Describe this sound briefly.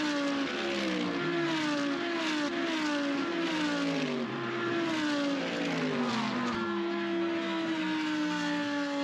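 GT race cars passing at speed, loud.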